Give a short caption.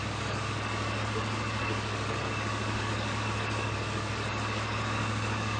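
1965 Ford Thunderbird's 390 V8 running steadily at a raised fast idle, its throttle held open by the cruise control's vacuum servo with its newly replaced bellows. The servo is working.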